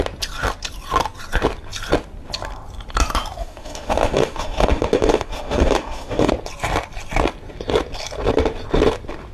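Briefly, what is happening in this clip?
Chunks of clear ice bitten and chewed close to the mouth, many sharp crunches in quick succession.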